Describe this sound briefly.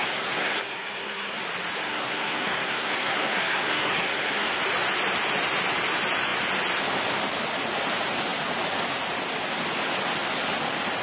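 Small mountain-stream waterfalls pouring over rock: a steady, full rush of falling water.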